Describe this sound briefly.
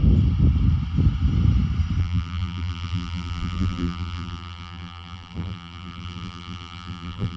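John Deere 4955 tractor's six-cylinder diesel engine running steadily under load as it pulls a 30 ft air drill, heard from across the field with a steady whine over the engine hum.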